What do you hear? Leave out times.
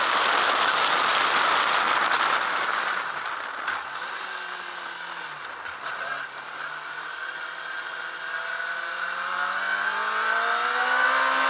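Yamaha R6 inline-four sport-bike engine heard onboard through a lap section.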